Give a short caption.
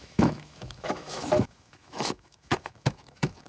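A heavy wooden sill beam being set down and shifted into place on blocks.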